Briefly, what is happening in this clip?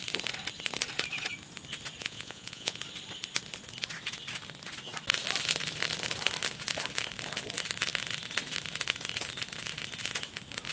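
Molten metal poured into a mould pressed in sand, with scattered crackling and clicks throughout.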